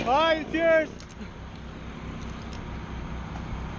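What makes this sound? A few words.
chainsaw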